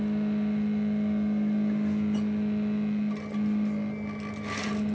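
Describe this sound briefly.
Industrial sewing machine.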